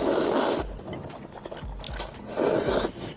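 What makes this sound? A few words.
slurping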